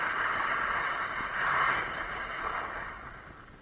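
Dull-edged skis scraping and hissing across icy, hard-packed snow during a fast descent. The sound swells twice, at the start and about one and a half seconds in, then fades near the end.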